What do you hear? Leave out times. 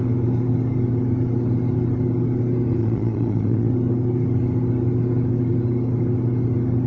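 Steady low electrical or fan hum.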